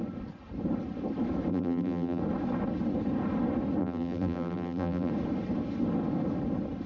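An engine running steadily, growing louder about half a second in.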